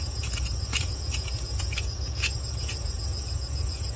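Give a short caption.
Insects trilling steadily at a high pitch, with scattered sharp clicks and knocks from a small hand tool digging into soil.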